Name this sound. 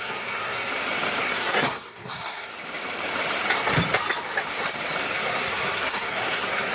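tractor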